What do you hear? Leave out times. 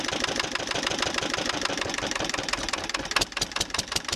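1956 Lister LD1 single-cylinder diesel engine running slowly at about 750 rpm, half its rated speed, in a steady rapid beat of firing strokes, with a banging that comes from the compressor pulley.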